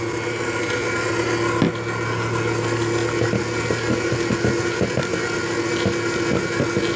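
A metal balloon whisk clicking and scraping irregularly against a glass bowl as it stirs a thick chocolate cream, starting about three seconds in, with one sharp knock about one and a half seconds in. Under it, a steady electric hum from a stand mixer whipping egg whites.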